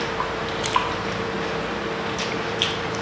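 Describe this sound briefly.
Eating sounds of puri and chana curry eaten by hand: scattered small wet clicks and squelches from tearing the fried bread, scooping the curry and chewing. A steady faint hum runs underneath.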